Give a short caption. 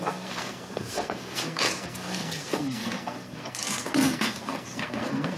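Irregular clicks, knocks and rustling of ski boot gear being handled by hand, over a low steady hum.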